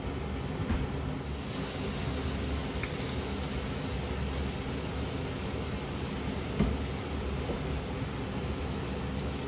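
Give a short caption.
Meat, onion and garlic sizzling in a wok on a gas hob, with a steady frying hiss and now and then a click of the wooden spatula against the pan.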